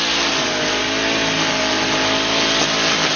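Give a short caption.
Shoulder-strap brush cutter with a nylon-line trimmer head running at cutting speed as the line whips through grass.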